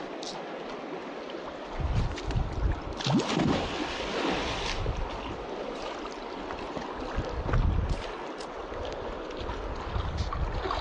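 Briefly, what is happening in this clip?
River water flowing and lapping against a rocky bank, with wind buffeting the microphone in low rumbling gusts.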